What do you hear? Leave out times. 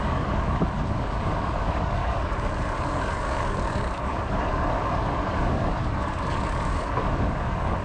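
Steady wind rumble on the microphone, mixed with rolling noise from moving along the paved asphalt path.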